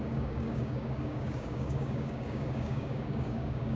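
A steady low mechanical hum with a few fixed low tones and a faint hiss, unchanging throughout.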